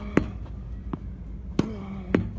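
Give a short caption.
Tennis ball rallied against a practice wall.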